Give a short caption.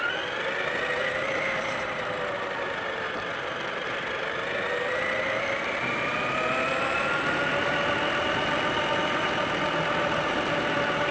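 Traxxas Summit RC truck's electric motor and drivetrain whining from its onboard camera, the pitch rising and falling as it speeds up and slows.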